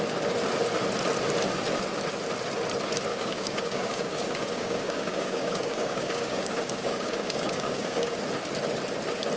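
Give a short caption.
Steady rain falling on a window and its outside ledge, with many small ticks of single drops hitting.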